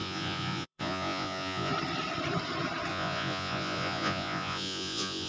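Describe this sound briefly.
Chicken pieces deep-frying in hot oil in a karahi.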